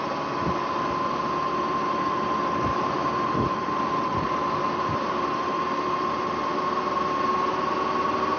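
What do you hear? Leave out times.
Sur-Ron X electric dirt bike riding at a steady cruising speed: a steady electric drivetrain whine, its pitch drifting a little with speed, over tyre and wind noise.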